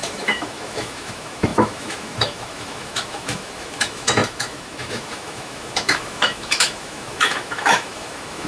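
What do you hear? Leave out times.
Angle grinder cut-off disc slicing through square steel tube.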